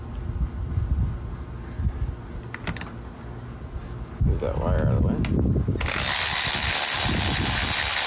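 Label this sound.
cordless ratchet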